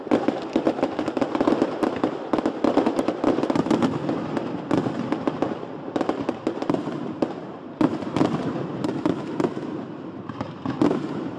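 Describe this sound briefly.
Aerial fireworks display: a rapid, unbroken barrage of shells bursting and crackling.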